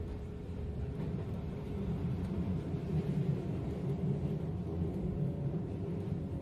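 Keisei Kanamachi Line electric train running along the track, heard from inside the cab: a steady low rumble of wheels on rails that swells midway, with a faint motor whine that drops slightly in pitch near the end as the train nears its stop.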